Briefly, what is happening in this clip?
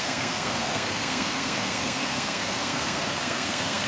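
Small waterfall cascading over rocks into a pool: a steady, even rush of falling water.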